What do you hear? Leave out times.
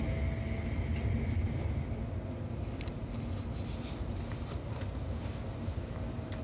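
Onboard running sound of Seibu train set 263F.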